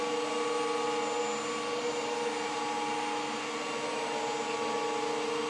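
Chiller plant room machinery running steadily after sequenced start-up: pumps and chillers giving a constant noisy hum with several held tones.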